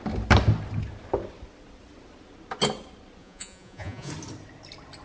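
Knocks and clatter as a kitchen cupboard is opened, then a drinking glass clinks sharply about two and a half seconds in as it is taken from the shelf. Near the end, water from a sink faucet runs into the glass.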